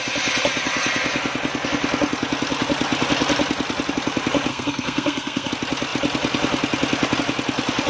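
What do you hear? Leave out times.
Engine driving a circular-saw bench running steadily with a fast, even chug, while wooden slabs and a log knock and clatter against the saw table now and then.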